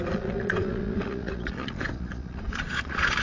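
Crunchy dried apple crisps being bitten and chewed, with sharp crunches scattered throughout and a denser run of crunching near the end.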